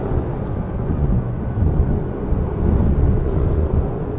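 Wind buffeting the microphone and road rumble while riding a Yamaha NMAX scooter, with a faint steady engine hum underneath.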